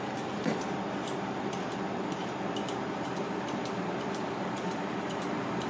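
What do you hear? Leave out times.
Y-shaped vegetable peeler stroking down asparagus spears on a cutting board.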